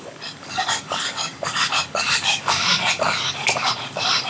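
A pug snorting and breathing hard in quick, irregular puffs, starting about a second in.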